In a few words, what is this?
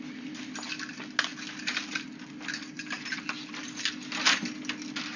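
rummaging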